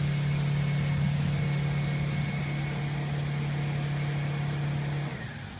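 Oshkosh T-3000 aircraft rescue fire truck's Detroit Diesel engine held at high, steady speed while it drives the fire pump, over the hiss of water spray from the roof turret. About five seconds in, the engine note slides down and the sound drops away.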